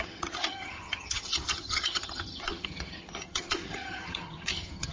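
Steel open-end spanner clicking and clinking against the bolt on a tractor's diesel fuel filter head as the bolt is worked loose: a run of irregular, sharp metal clicks.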